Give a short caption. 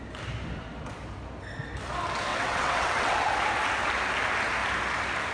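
Spectators in the hall applauding and cheering.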